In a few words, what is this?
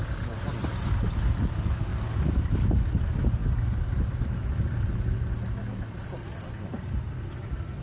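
vehicle engine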